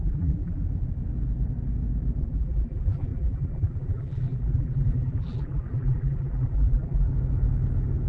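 Steady low mechanical rumble with a constant hum, like distant traffic and machinery heard across open water, with a few faint high ticks in the middle.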